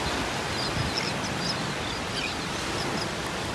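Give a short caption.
A flock of terns and gulls calling over gentle surf.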